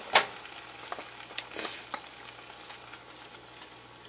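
Asparagus sizzling steadily in a frying pan in garlic sauce, with one sharp knock about a third of a second in and a few lighter clicks and scrapes as it is stirred.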